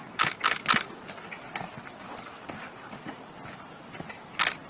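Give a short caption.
Ridden horse's hoofbeats on a sand arena surface, faint, coming in runs of quick strikes with quieter stretches between.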